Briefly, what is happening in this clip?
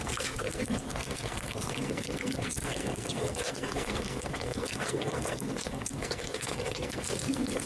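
Close-miked eating sounds: wet chewing and mouth clicks as chole bhature is eaten by hand, with the soft fried bhatura bread torn apart and foil-lined plates crinkling now and then. The sounds are irregular, short and fairly constant throughout.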